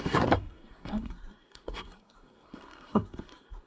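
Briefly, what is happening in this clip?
A hiker's footsteps on a mountain trail.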